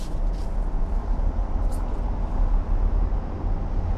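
Outdoor street background noise: a steady low rumble, with a few faint brief clicks.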